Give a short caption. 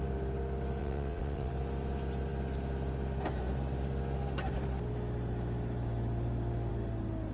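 Moffett truck-mounted forklift's engine running, heard from the driver's seat.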